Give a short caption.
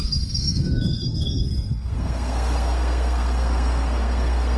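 Commuter train coaches rolling past.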